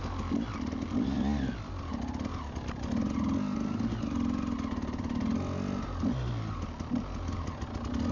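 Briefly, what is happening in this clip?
Husqvarna TE300's carbureted 300 cc two-stroke single-cylinder engine, heard close up from on the bike as it is ridden off-road. The revs keep rising and falling with the throttle.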